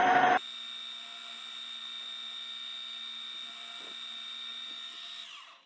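Metal lathe cutting at a slow feed, the loud cutting noise stopping abruptly under half a second in. The spindle and gear train run on with a steady whine, then wind down and fall in pitch to a stop near the end.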